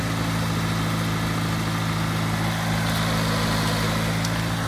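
John Deere 2850 tractor's diesel engine idling steadily at an even pitch.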